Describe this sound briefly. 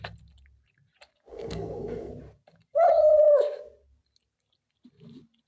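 Cat chewing and crunching fried fish right at the microphone, in bouts of bites and crunches with pauses between.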